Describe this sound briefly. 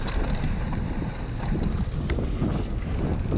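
Wind buffeting a GoPro Hero5 Black's microphone at downhill-riding speed, with knobby tyres rumbling over loose gravel and the Scott Gambler downhill bike clattering over the bumps.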